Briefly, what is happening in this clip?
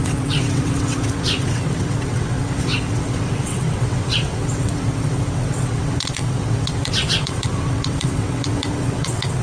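Runs of sharp, irregular clicks, many in quick succession, over a steady low hum.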